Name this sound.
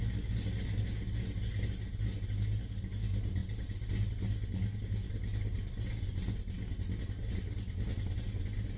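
car engine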